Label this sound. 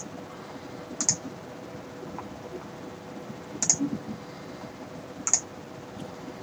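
computer mouse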